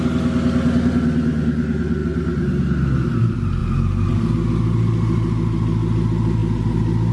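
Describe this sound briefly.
Twin-turbocharged 5.0 L Coyote V8 of a 2019 Ford Mustang GT starting up: short cranking.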